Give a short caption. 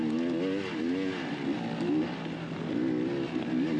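Dirt bike engine revving up and down as the throttle is worked, its pitch rising and falling repeatedly.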